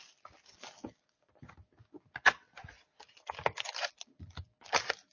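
Hands handling a cardboard Panini Limited trading-card box and lifting a pack from its tray: irregular taps, clicks and rustles. The sharpest click comes about two and a half seconds in.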